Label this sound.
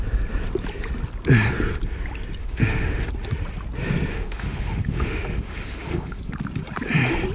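water lapping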